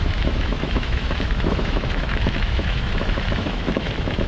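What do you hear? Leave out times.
Wind rumbling on the microphone of a camera riding along on a moving bicycle, mixed with a steady crackling hiss of tyres on the path.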